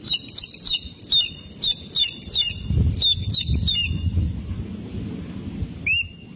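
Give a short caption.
Rapid, high-pitched peeping of hawk nestlings begging while the adult feeds them at the nest, in quick runs that stop and start throughout.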